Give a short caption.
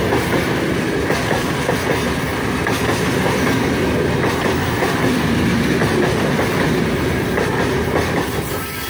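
Freight train's open gondola wagons rolling past close by, their wheels rumbling and clacking steadily over the rails.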